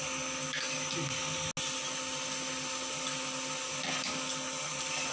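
Poori deep-frying in hot oil in a kadai: a steady sizzle with a steady hum underneath, and a few light clicks of the slotted ladle against the puri and pan, near the start and about four seconds in.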